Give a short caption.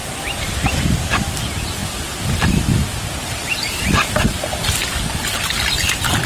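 Gusts of wind rumbling on the microphone.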